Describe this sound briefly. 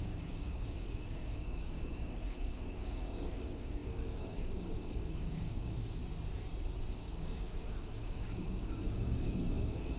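A steady, high-pitched chorus of cicadas singing without a break, over a low rumble.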